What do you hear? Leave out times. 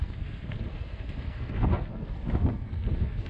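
Wind buffeting a helmet-mounted camera's microphone during a mountain-bike descent, with tyres crunching over a dirt and stone trail and frequent knocks and rattles from the bike over bumps.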